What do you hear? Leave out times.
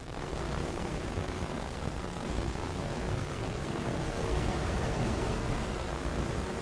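A loud, even wall of noise from dozens of overlaid, sped-up copies of the same meme clip playing at once, so that no single sound can be picked out.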